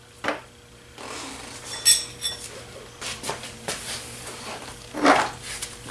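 Metal handling noises as the front axle of a Honda CT70 is worked out of the wheel with a wrench on it: a click, a short ringing metal clink about one and a half seconds in, light rustling, and a louder scrape near the end.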